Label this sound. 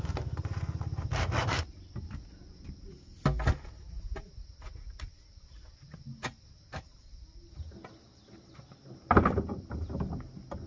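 hand saw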